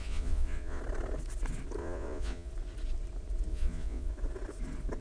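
Extra-fine steel fountain pen nib scratching across notebook paper in short writing strokes, with a light tap near the start. The nib is very dry and skips, its tines set too tight.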